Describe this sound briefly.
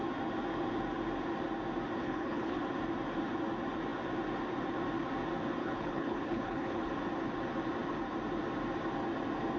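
Steady in-flight cockpit noise of an F-16 Fighting Falcon, heard from inside the canopy: an even drone with a few constant tones in it.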